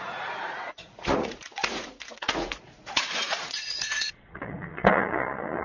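A run of crunching, smashing blows as drink cans and a book are struck and crushed, then a single loud crack about four and a half seconds in.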